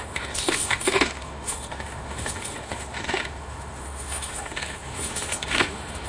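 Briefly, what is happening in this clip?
Metal tags on a dog's collar jingling on and off as the dog leaps and runs about, with several short sharp sounds mixed in.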